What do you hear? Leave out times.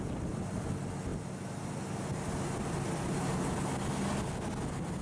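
Classic 1960s Pontiac muscle car driving slowly past, its engine running with a steady low exhaust note, with wind noise on the microphone.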